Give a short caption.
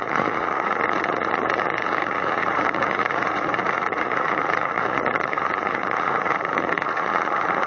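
Motorcycle riding at speed: a steady rush of wind on the microphone and road noise over a low engine drone.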